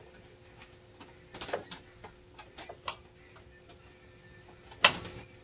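Throttle linkage and cable on a Sniper EFI throttle body being worked by hand: scattered light clicks, a short cluster about one and a half seconds in, and one sharp, loud snap about four and a half seconds in.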